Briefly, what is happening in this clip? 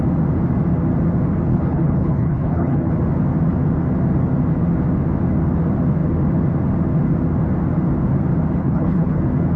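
Steady cabin noise of a Boeing 737-800 in flight, heard from a window seat beside the engine: the CFM56-7B turbofans' deep drone and rushing airflow, with a faint thin high whine above it.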